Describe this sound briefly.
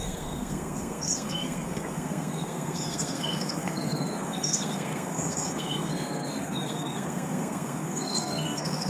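Chickadees calling: a scatter of short, high whistled notes and buzzy chirps over a steady background hiss.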